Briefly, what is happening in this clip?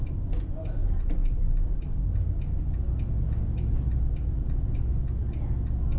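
Volvo B8RLE bus's Euro 6 diesel engine and ZF automatic gearbox running under way, heard from the driver's cab as a steady low rumble.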